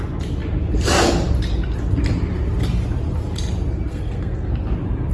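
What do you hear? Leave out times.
Eating by hand: fingers squishing rice and curry.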